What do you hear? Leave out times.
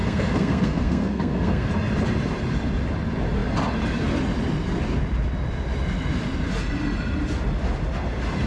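Freight train wagons rolling past close by: a steady rumble of steel wheels on the rails, with an occasional clack.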